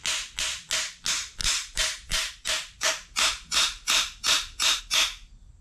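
Sharp taps on an SRT-4's electric fuel pump, about three a second with a short pause near the end. The pump has power but stays silent between the taps, a sign that it is dead.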